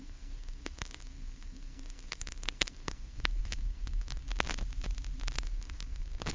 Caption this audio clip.
Vinyl Dust 12
crackle, dust, hiss, noise, static, turntable, vinyl